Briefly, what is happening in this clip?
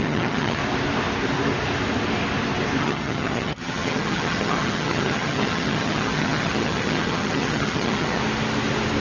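Steady machine noise like a running fan.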